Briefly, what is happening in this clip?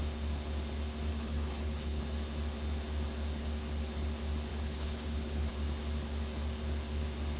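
Blank videotape playing back.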